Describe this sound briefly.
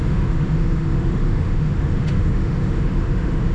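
Steady cabin noise inside a Boeing 787-9 airliner: a constant rumble from the jet engines and airflow, with two steady low hums over it.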